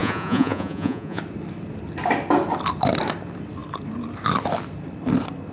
Sound effects > Human sounds and actions
Comiendo nachos
Effect of someone eating nachos.